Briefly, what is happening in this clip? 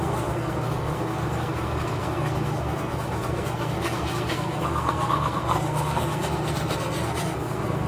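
Manual toothbrush scrubbing teeth, a wet scratchy brushing that comes and goes in strokes, over a steady low hum.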